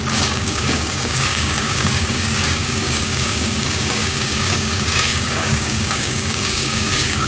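Silicone spatula stirring cubes of cooked beef with spices and chopped green chillies around a stainless steel saucepan, over a steady light sizzle from the pan, which is still hot from browning though the stove has just been switched off.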